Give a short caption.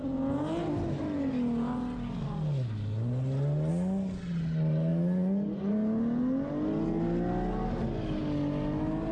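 Tuned Infiniti G37's 3.7-litre V6 revving hard, its pitch climbing and dropping again and again as the car is whipped around on snow.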